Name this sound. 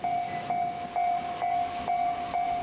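crossing bell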